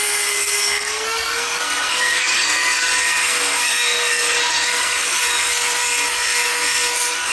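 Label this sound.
angle grinder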